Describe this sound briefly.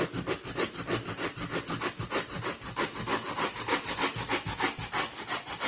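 Bahco Laplander folding saw cutting through a small stick of half-frozen pine in quick, even back-and-forth strokes.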